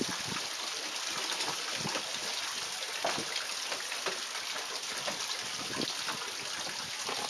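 Water trickling and splashing at a large wooden water wheel: a steady hiss with scattered small splashes.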